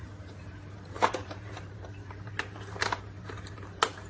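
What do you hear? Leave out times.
Irregular sharp plastic clicks and knocks as wiring-harness connectors and car control modules are handled on the floor, over a steady low hum.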